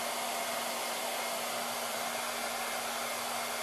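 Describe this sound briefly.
Handheld hair dryer running steadily, a rushing air noise with a steady low hum and a faint high whine.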